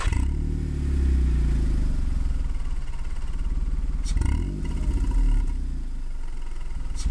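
Exhaust note of a Seat Ibiza 6L's 1.2-litre 12-valve three-cylinder engine, warmed up, through an aftermarket NAP middle silencer and L&W rear silencer. It is revved up about half a second in and held at raised revs, with short sharp blips near the start, about four and a half seconds in and near the end.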